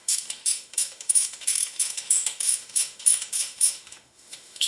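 Socket ratchet clicking as it is worked back and forth in quick strokes, about four to five clicks a second, loosening the 12 mm bolt that holds a motorcycle's horn. The clicking stops about four seconds in, with one more click near the end.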